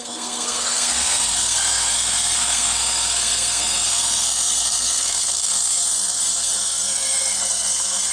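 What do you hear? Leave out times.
Electric grinding tools working a rusty steel axe head.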